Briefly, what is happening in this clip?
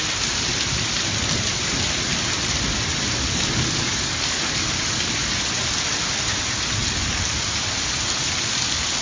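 Torrential rain pouring steadily in a thunderstorm.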